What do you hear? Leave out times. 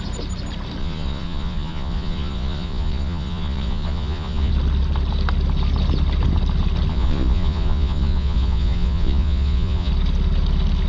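Water trickling and splashing along a moving canoe's hull over the steady whine of a 24-volt electric trolling motor pushing the canoe.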